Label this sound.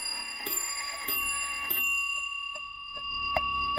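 clock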